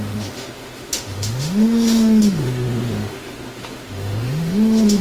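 A cat's low, drawn-out yowls, each rising and then falling in pitch. One trails off at the start, and two longer ones follow, each a second and a half to two seconds long.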